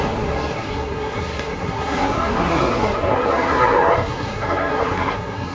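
WDP4 diesel-electric locomotive passing close by at the head of a passenger train, with a deep, steady rumble of engine and wheels. Its horn sounds in a long blast about one and a half seconds in and a shorter blast near the end.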